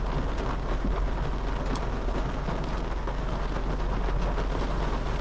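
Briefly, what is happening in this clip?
Heavy rain pelting a car.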